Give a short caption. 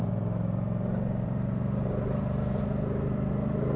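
Yamaha MT-07's 689 cc parallel-twin engine running steadily at low speed, heard close up from the rider's helmet.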